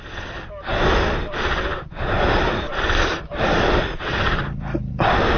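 Heavy, gasping breathing close to the microphone, in gusts about a second apart. A faint low steady hum comes in about four seconds in.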